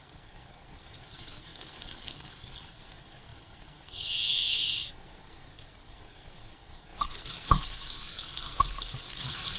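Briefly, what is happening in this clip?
Scuba diver breathing through a regulator underwater.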